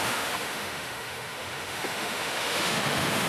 Ashbridges Bay Park, Toronto, ON, Canada - WLD 2018: Ashbridges Bay Park 2
Slightly larger waves than Ashbridges Bay Park 1, on rocks.